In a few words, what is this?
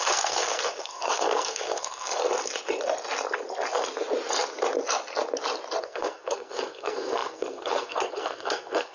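eating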